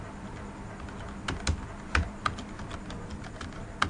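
Computer keyboard being typed on: a run of irregular key clicks, bunched mostly in the middle and later part.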